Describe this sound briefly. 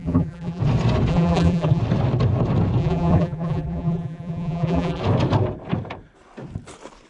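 Small metal boat's hull being dragged over a gravel shore by its bow rope.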